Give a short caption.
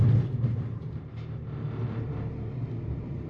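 NF6D low-floor tram accelerating.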